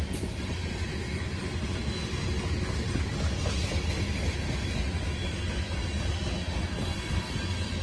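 Covered hopper cars of a grain train rolling past, a steady noise of steel wheels running on the rails.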